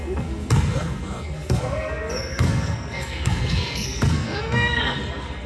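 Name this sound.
basketball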